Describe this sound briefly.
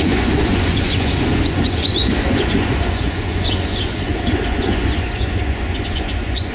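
Departing passenger train of double-deck coaches hauled by an LDH diesel-hydraulic locomotive, its rolling rumble fading steadily as it pulls away.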